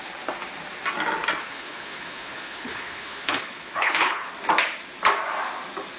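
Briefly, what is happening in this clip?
Kitchen clatter: a series of sharp knocks and clinks of plates, dishes and utensils being picked up and set down on a stone countertop, over a steady low hiss.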